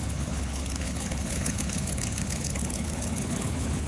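The engine of a red third-generation Chevrolet Camaro drag car running at low speed as it rolls slowly by, towing a trailer: a loud, steady, deep rumble.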